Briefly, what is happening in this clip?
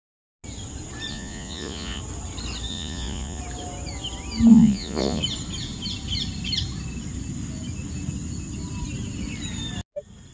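Outdoor rural ambience with birds chirping and calling, and a steady high-pitched hum underneath.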